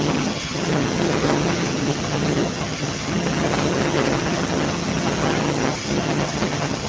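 Wind rushing and buffeting over a microphone held out of a moving passenger train's window, with the train's running rumble underneath; loud and steady, with a few brief dips.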